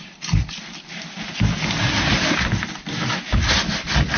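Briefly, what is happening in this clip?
Irregular knocks, taps and rustling of hands working with tools and materials at close range, with no steady rhythm.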